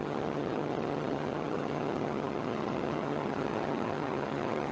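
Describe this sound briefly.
Steady rushing outdoor noise.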